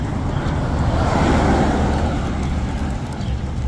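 A car passing on the street: its road noise swells, peaks about one and a half seconds in, then fades away.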